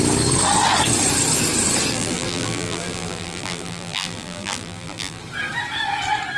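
Toyota Fortuner SUV's gasoline engine and tyres on gravel as it drives past and pulls away, the sound fading steadily. Near the end a short animal cry is heard.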